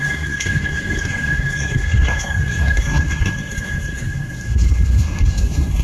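Several cats eating chunks of wet cat food in gravy: quiet wet chewing and lapping, as many small scattered clicks and smacks. A louder low rumble comes in about five seconds in.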